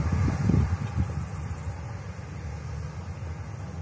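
Wind buffeting the microphone as a low, gusty rumble, strongest in the first second or so, over the distant hum of a Boeing 737 airliner's jet engines as it taxis.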